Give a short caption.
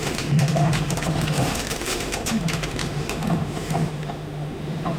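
Crinkling and crackling of a foil-laminate coffee bag handled and turned over in the hands, with light taps.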